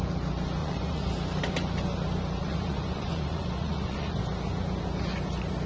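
Motor of a livestock feed machine running steadily with a low, even hum.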